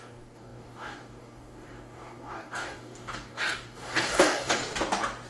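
A young child's short breathy laughs and vocal noises, several in quick succession in the second half.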